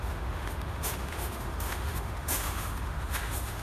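Footsteps on gravel as someone walks along, a step roughly every three-quarters of a second, over a steady low rumble.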